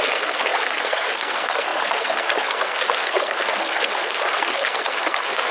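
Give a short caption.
Shallow stream flowing steadily over rocks and stones, its water trickling and splashing without pause.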